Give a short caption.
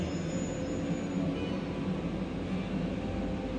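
Steady mechanical hum and rumble heard from inside an enclosed Ferris wheel capsule as the wheel turns.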